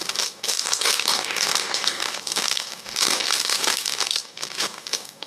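Foil wrapper of a Pokémon card booster pack crinkling as it is torn open by hand, a rapid irregular crackle with one louder rip about three seconds in, thinning out near the end.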